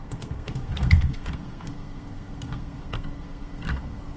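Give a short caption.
Computer keyboard keystrokes and mouse-button clicks, irregular and sparse, with a few louder taps.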